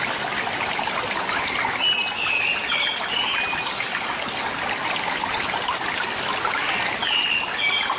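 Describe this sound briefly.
A shallow mountain stream trickling and splashing steadily over rocks, where a thin stream of water falls down a boulder face.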